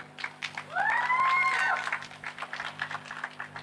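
Scattered, sparse hand claps from an audience, with one short rising high-pitched cheer from someone in the crowd about a second in, over a steady low hum.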